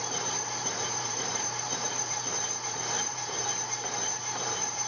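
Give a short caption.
Lathe boring out a cast iron bore with a homemade boring bar tipped with a sharpened broken carbide end mill: a steady running and cutting noise with a thin, high, steady whine over it.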